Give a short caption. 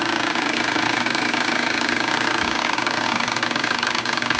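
A steady mechanical hum, like a small motor running.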